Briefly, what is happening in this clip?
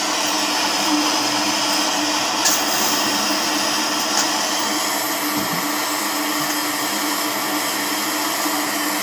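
Steady hiss of an LPG brazing torch flame heating a leaking copper U-bend on a window AC's evaporator coil for brazing, with a few sharp ticks.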